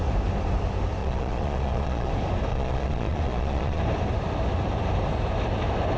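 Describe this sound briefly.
Steady rumble and wind noise on the open deck of a moving river cruise boat.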